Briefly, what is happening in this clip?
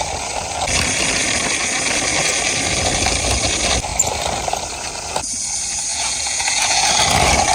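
Plastic wheels of a toy SUV rolling over a rough concrete ledge as it is pushed by hand.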